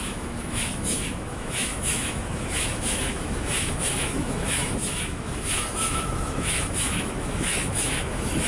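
Footsteps of someone walking on stone paving, about two steps a second, over a steady low rumble of street traffic.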